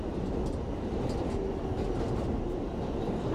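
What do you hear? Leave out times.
New York City subway 7 train running between stations, heard from inside the car: a steady rumble with irregular clicks of the wheels over the rails, and a steady hum that fades in and out several times.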